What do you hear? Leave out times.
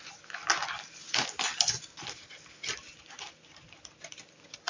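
Baking paper crinkling and rustling as a sheet of puff pastry on its paper is handled and pressed into a metal tart tin. It comes in irregular bursts with quiet gaps.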